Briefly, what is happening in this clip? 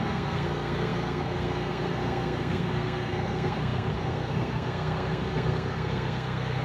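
Motorcycle engine running at a steady cruise with wind and road noise while riding.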